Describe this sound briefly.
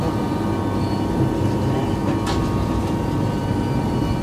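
Interior of a moving regional passenger train: a steady running rumble with a thin steady whine.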